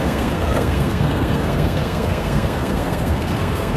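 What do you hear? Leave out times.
Steady rain falling.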